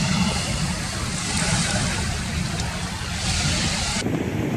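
Sea surf washing onto the beach, with wind rumbling on the microphone. The surf swells twice, then its hiss cuts off suddenly near the end, leaving mostly low wind rumble.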